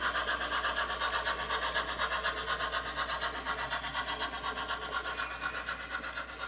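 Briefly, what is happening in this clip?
HO scale model train running along the track: a fast, even rattle of the wheels and the locomotive's drive that fades steadily as the train moves away.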